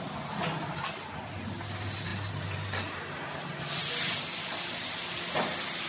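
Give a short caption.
Automated cutting disc making machine running.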